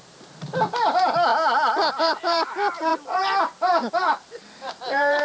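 A person laughing in a quick run of high-pitched bursts, then a long drawn-out call of "Hey" near the end.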